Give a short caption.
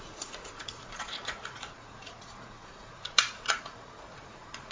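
Handling noise from the plastic body of a Dyson V10 cordless vacuum being turned over and worked on by hand: scattered light clicks and knocks with long gaps between them, over a faint steady low hum.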